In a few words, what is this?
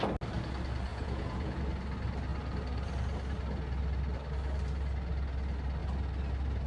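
truck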